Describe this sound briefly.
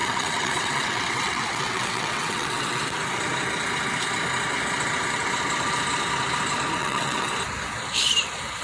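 Heavy diesel engine idling steadily, with a low rumble and a faint whine.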